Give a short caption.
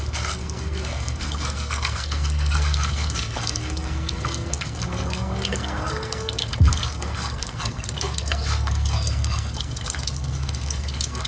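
Water dripping and splashing on a wet kennel floor as a soapy dog is scrubbed by hand, with many small drip clicks over a low steady hum.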